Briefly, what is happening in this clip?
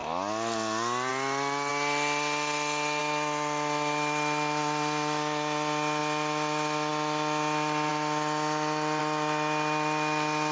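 Weed eater (string trimmer) engine revving up from idle.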